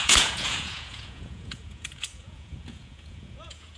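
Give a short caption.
Shotguns firing at clay targets in trench trap.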